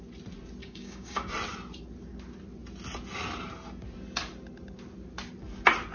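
Knife slicing a red bell pepper into strips on a wooden cutting board: soft cutting sounds with a few sharp knocks of the blade on the board, the loudest a little before the end.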